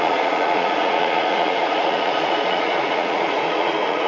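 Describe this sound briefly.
Model trains running on the layout's track: a steady mechanical noise of small motors and wheels, with a faint constant high whine.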